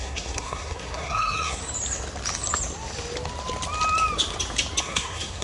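Many short, arched chirping calls at several pitches, some overlapping, from small animals. There are scattered faint clicks under them.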